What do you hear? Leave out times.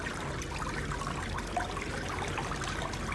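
Steady trickling of running water, an even crackling hiss that stays at one level throughout.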